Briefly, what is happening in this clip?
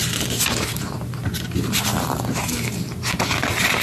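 Pages of a glossy booklet being turned and handled: faint, scattered paper rustles and swishes with a few small clicks, over a steady low hum.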